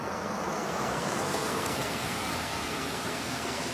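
A Higer tour coach running as it pulls up, heard as a steady, even noise, with a short click near the end.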